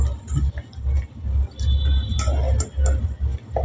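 Scattered soft clicks and light knocks of boiled jackfruit pieces being picked from a steel bowl and set down on a steel plate of spiced onions, with dull low thumps of handling in between.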